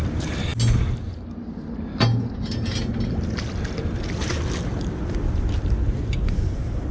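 Steady low rumbling noise, with two sharp knocks about a second and two seconds in and scattered small clicks as a spinning rod and landing net are handled.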